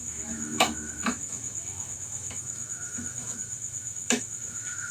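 Two sharp clicks and a few lighter taps from hands working the guitar's strings and tuning pegs at the headstock, over a steady high trill of crickets.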